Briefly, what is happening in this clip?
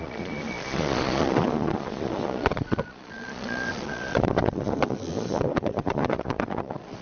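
Wind from the airflow of a paraglider in flight buffeting the microphone: a steady rush that swells and dips in gusts.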